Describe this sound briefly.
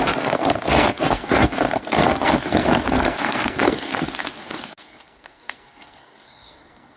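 Leaves and stems rustling, with scattered sharp snaps, as leaves are picked by hand from the bushes.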